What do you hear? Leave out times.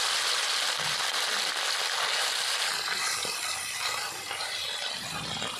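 Small boroli fish going into hot oil in a metal karai.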